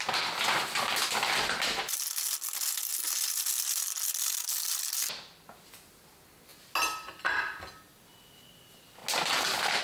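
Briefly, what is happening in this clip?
A resealable plastic bag of frozen fish fillets crinkling and rustling as it is handled and a fillet is taken out.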